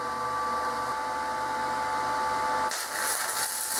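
Blue Demon BlueArc 160STI inverter stick welder humming steadily with a few thin high tones. About three seconds in the arc strikes, and a 1/8-inch 6011 rod on DC electrode positive, turned up to about 90 amps, burns with a loud crackling hiss.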